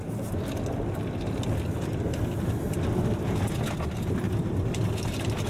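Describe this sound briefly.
Car driving on a dusty dirt road, heard from inside the cabin: a steady road and engine rumble, with tyres crunching the loose surface and small stones ticking against the body again and again.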